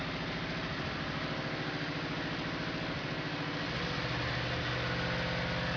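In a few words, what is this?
car engine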